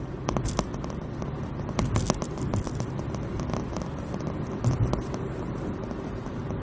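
Car driving at motorway speed, heard from inside the cabin: a steady low rumble of tyres and engine, with scattered small clicks and knocks.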